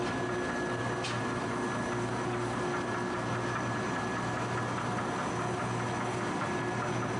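Gonderflex DBX narrow-web flexographic label press running: a steady mechanical hum with a high, steady whine, and a light, fast ticking from about halfway through.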